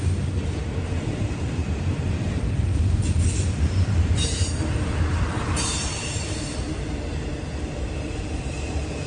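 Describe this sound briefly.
Norfolk Southern double-stack intermodal freight train rolling past: a steady low rumble of wheels on rail, with high wheel squeal coming and going several times.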